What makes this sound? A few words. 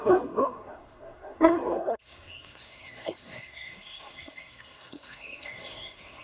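dog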